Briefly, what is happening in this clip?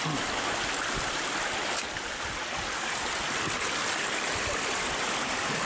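Small forest creek rushing and splashing over rocks in a little cascade: a steady, loud water noise.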